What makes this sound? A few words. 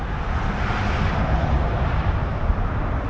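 passing car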